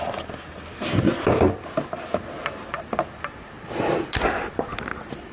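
Hands handling a cardboard figure box: rustling and knocks in two clusters, the loudest about a second in, and another group with a sharp knock about four seconds in as the box is set down on a wooden tabletop.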